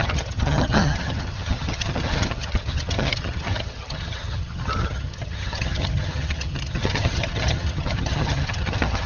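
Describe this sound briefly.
Mountain bike descending a rough dirt trail at speed. Wind rumbles heavily on the action camera's microphone, while tyres run over dirt and roots and the bike rattles with frequent sharp knocks over bumps.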